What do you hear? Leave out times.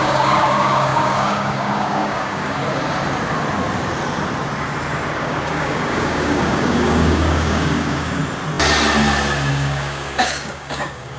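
Motor vehicle engine noise, rising and fading.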